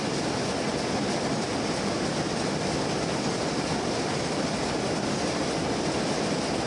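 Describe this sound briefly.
Shuttleless towel-weaving loom running at speed: a loud, steady, fast mechanical clatter with no let-up.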